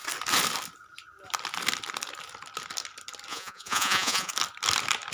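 Plastic packaging crinkling and rustling against a woven plastic sack as a large packet of detergent powder is pulled out and handled. There are two louder bouts of crackling, one right at the start and one from about four seconds in.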